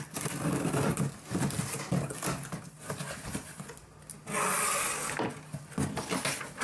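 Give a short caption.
Cardboard shipping box being cut open and unpacked by hand: scraping, knocking and rustling of cardboard flaps and packing paper.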